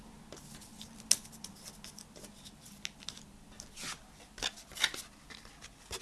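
Stiff paper postcards being handled and laid down on a wooden table: light taps, slides and paper rustles, with one sharp tick about a second in and a cluster of rustles around four to five seconds in.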